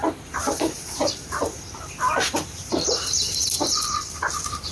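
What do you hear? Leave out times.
Domestic chickens clucking.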